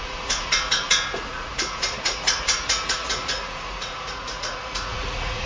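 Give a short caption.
Stone carver's mallet striking a steel chisel into pale carved stone, in quick runs of light taps with short pauses between, over a steady low workshop hum.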